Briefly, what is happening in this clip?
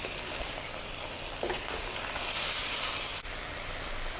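Chicken pieces sizzling steadily in oil in a heavy black kadai, frying off the water they have released.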